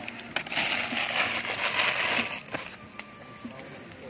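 Plastic sachet crinkling and rustling as it is handled and emptied over a tub of fish bait, for about two seconds, with a few small clicks, then dying down.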